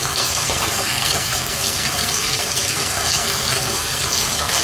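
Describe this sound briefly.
Tap water running in a steady stream into a ceramic wash basin, splashing into a shallow pool of water in the bowl.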